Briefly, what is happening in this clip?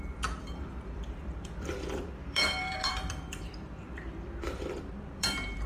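Metal spoon and chopsticks clinking against a ceramic noodle bowl while eating: scattered light taps, a few of them sharp, ringing clinks, with softer slurping and chewing between.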